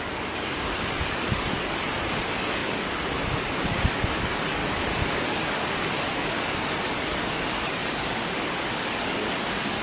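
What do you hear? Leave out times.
Steady, even rushing noise with a few faint taps scattered through it.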